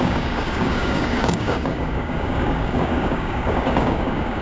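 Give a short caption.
E231 series electric train running, heard from inside a car: a steady rumble with a few sharp clicks from the wheels over the rails.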